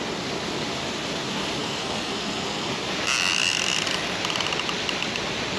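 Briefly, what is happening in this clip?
Steady rushing noise throughout.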